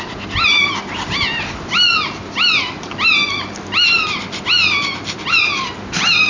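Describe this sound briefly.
Pekingese whimpering.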